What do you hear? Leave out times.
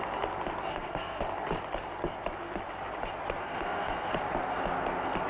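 Quick running footsteps of a child's shoes on pavement.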